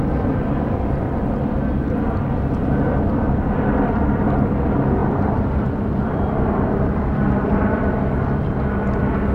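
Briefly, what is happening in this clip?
A steady engine drone with a constant low hum that holds without a break.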